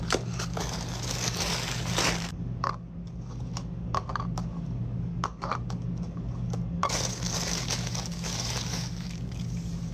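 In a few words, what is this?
plastic bag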